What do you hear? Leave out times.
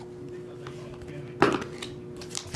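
Foil trading-card pack wrapper being ripped open and crinkled by hand.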